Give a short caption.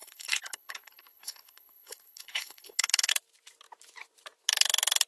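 Concrete blocks being scraped and shoved into place under a wooden deck step. Crunching and rustling in dry leaves and bark mulch.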